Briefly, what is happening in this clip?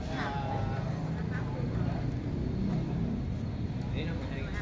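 Broken snatches of voices over a steady low rumble of road traffic, the background noise of a busy street-side eatery.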